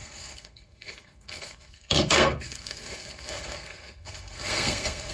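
A plastic shipping bag being cut open: a sudden loud rip about two seconds in, then plastic crinkling near the end.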